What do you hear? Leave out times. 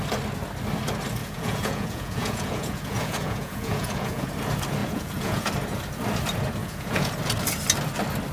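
John Deere 3400 tractor engine running steadily under load while driving a Claas Markant 50 small square baler. The baler knocks in a steady rhythm as it presses hay into small bales.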